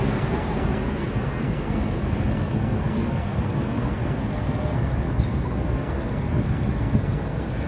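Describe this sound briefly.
Road traffic passing on a multi-lane road.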